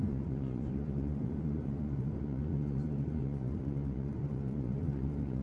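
Steady low rumble of a Boeing 737's turbofan engines and the rush of air, heard from inside the passenger cabin during the descent to land.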